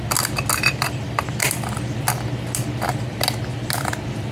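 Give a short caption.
Homemade slime being pinched and pulled out of a small plastic tub by fingers, making irregular sharp clicks and pops as slime ASMR.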